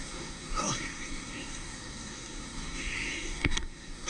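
A single sharp knock near the end, from the phone camera being handled. The rest is faint outdoor background.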